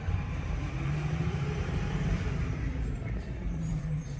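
Rear-loader garbage truck's diesel engine running as the truck moves off along the street. The engine rumble gets louder shortly after the start and rises in pitch as the truck accelerates.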